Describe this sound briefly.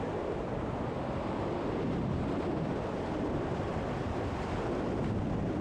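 Rushing river water, steady and loud, with wind noise on the microphone.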